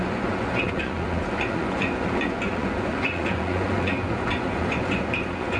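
A car driving on a city street, heard from inside the cabin: steady road and engine noise with a low hum, and short light ticks about two a second.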